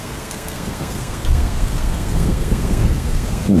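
Storm ambience: steady rain, with a low roll of thunder swelling in about one and a half seconds in and rumbling on.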